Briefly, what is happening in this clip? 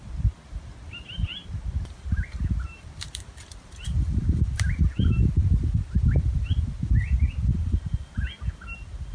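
A songbird repeating a short chirping phrase over and over.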